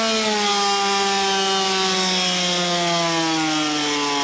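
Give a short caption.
A Stihl MS361 two-stroke chainsaw runs at wide-open throttle on a chainsaw dyno.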